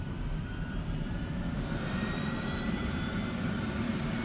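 Tour helicopter's turbine engine and main rotor running up on the ground before lift-off: a steady rumble with a high whine that rises slowly in pitch.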